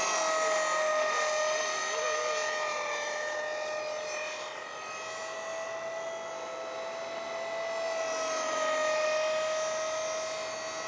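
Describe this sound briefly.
E-flite Blade SR electric RC helicopter in flight: a steady high whine from its motor and rotor that wavers slightly in pitch.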